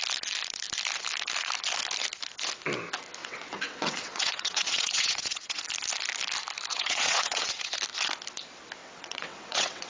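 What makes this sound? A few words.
card pack wrapper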